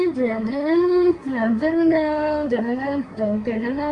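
A girl's voice singing a short wordless tune, holding notes and sliding between pitches.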